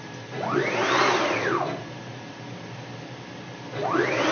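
NEMA 34 stepper motors driving a CNC router's X-axis through two rapid moves, out and back with a pause between, at 1500 inches per minute without losing steps. Each move is a whine that rises in pitch as the axis accelerates and falls as it decelerates; the second starts about four seconds in. A low steady hum lies underneath.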